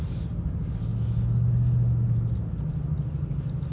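Steady low rumble of a car heard from inside the cabin while it drives, swelling slightly about halfway through.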